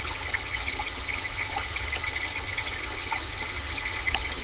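Water swirling in a Blue Bowl gold concentrator, fed by a garden hose, with a steady low rumble underneath.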